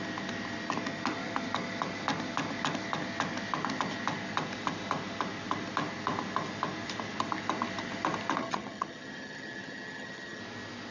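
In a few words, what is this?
spatula stirring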